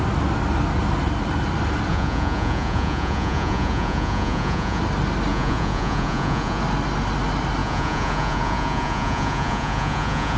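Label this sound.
diesel truck engine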